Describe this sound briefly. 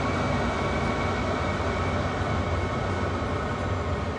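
8 kW 12 V Chinese diesel air heater (a Webasto clone) running on steadily in its shutdown phase after being switched off.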